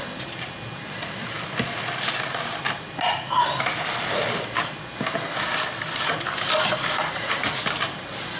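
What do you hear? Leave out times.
Hands working a thick wool batt on a drum carder's wire-toothed drum: irregular rustling and scraping of fibre on the carding cloth, in bursts, with a few sharp clicks and the sharpest click late on.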